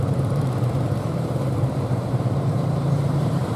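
A fishing boat's engine running with a steady low drone, under a constant hiss.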